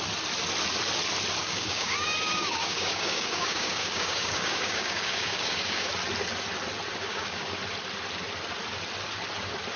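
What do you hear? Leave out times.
Small stream running over rock ledges and little cascades.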